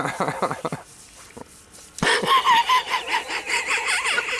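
A garden hose spraying water over a small dog as it is washed, with short vocal sounds over the spray.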